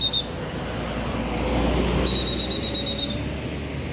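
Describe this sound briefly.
Large coach buses driving past one after another, engine rumbling.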